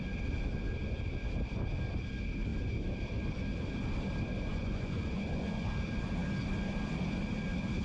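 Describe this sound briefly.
Jet turbine engines running on a carrier flight deck: a steady high whine of several tones over a constant low rumble.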